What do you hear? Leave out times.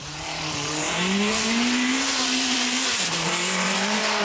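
Volkswagen Golf Mk3 rally car's engine revving hard, its pitch climbing and dropping again and again as it shifts through the gears, over several loud passes. A hiss rides along with the loudest stretches.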